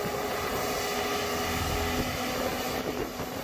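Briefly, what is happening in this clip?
Marine travel lift's engine running steadily.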